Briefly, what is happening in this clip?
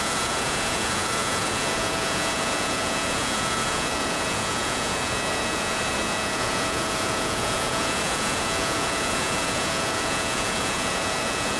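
Go Discover FPV model airplane's electric motor and propeller whining steadily in flight, heard from the onboard camera, over a heavy rush of wind on the microphone.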